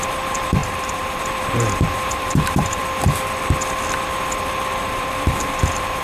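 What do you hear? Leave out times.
Scattered sharp clicks and knocks at uneven intervals.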